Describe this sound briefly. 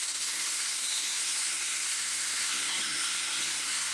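Carbide cutter scraping the inside of a spinning plane-wood bowl on a wood lathe: a loud, steady rasping hiss of cutting.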